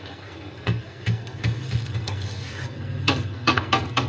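Roti cooking on an iron tawa: a steady low hum under scattered clicks and taps of the griddle and utensils being handled, with a quick run of sharper taps a little past the middle.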